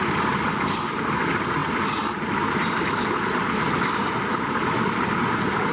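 A steady, loud rushing roar runs throughout, with several short slurps of cup ramen noodles over it.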